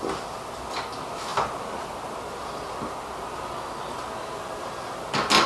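Kitchen clean-up: scattered light knocks and clicks of utensils and containers being handled and put away, with a louder clatter near the end.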